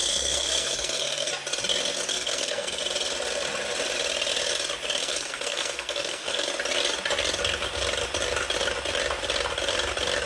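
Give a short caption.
Electric hand mixer whisking whipping cream in a stainless steel bowl. A few light knocks come first.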